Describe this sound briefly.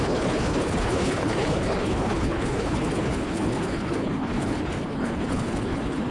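Steady wind rush and engine and road noise of a maxi-scooter riding at speed, heard from the rider's position.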